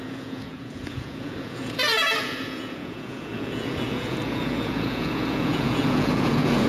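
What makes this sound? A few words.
horn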